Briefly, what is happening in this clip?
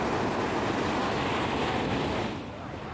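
Ocean surf washing up the beach.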